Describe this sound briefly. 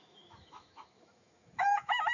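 Rooster crowing: a run of short clucks.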